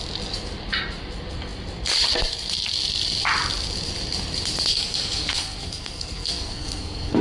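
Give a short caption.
Glass marbles rolling across a hard polished stone floor with a steady rolling hiss, clicking and clacking against one another.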